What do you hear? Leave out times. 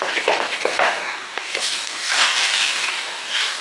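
Large metal spoon stirring Cool Whip and peanut butter in a mixing bowl: irregular scraping strokes and clicks of the spoon against the bowl.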